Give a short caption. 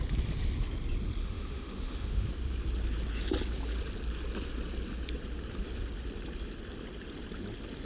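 Wind rumbling on the microphone over a steady rush of running water from a spillway.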